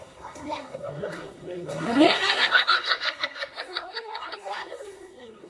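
Several adult and child voices chattering, with a woman laughing, loudest about one and a half seconds in.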